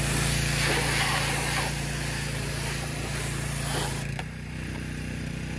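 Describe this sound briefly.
Gasoline-engine pressure washer running steadily, the engine's constant note under the hiss of the water jet spraying a car.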